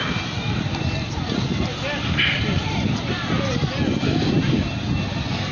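Outdoor ambience: indistinct voices of people nearby over a steady low rumble.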